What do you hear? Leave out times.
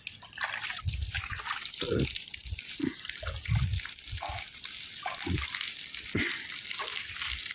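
Milk squirting in spurts into a plastic bucket as a desi cow is milked by hand.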